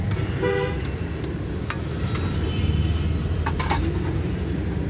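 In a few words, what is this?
car horn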